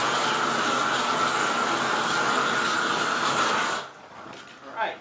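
Propane roofing torch burning with a steady rushing noise as it heats torch-down modified bitumen membrane, dropping away suddenly about three and a half seconds in.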